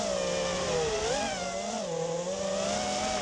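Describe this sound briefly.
Onboard sound of an X210 FPV racing quadcopter's four T-Motor F40 V2 2300KV brushless motors spinning DAL Cyclone propellers: a loud whine whose pitch rises and falls constantly with the throttle as it flies.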